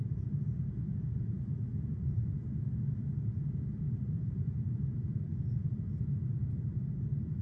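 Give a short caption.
Boeing 787 cabin noise in flight on approach: a steady low rumble of the engines and airflow, with a faint steady high tone above it.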